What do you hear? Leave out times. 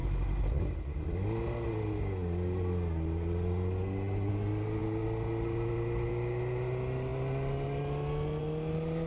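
Suzuki GSX-R750 inline-four motorcycle engine pulling away and accelerating.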